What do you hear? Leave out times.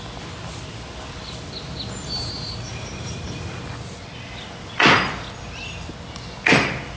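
Three sharp hits of metal throwing stars (shuriken) striking a plywood target board, each a crack with a brief ringing tail.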